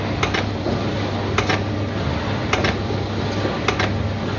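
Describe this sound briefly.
Conical dough rounder running.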